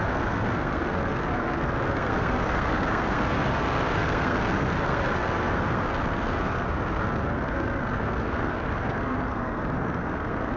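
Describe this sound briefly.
Steady rushing noise of airflow and motor from an FPV model aircraft in flight, picked up by its onboard camera; loud and unchanging, with no clear engine pitch.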